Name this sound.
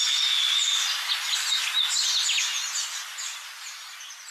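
birds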